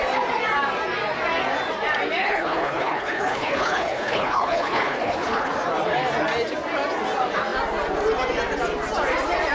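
A group of children and adults chattering at once, many voices overlapping into a steady babble with no single clear speaker.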